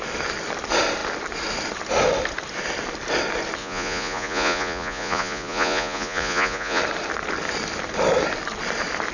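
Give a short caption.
Specialized Enduro mountain bike riding over a dirt trail strewn with dry leaves: a steady rolling tyre noise with continual irregular crackling, clicks and rattles from the tyres and bike over the bumps.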